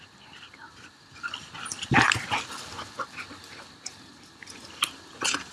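A dog chewing a treat, faint scattered crunching clicks with a short louder patch about one and a half seconds in, the rest near silence.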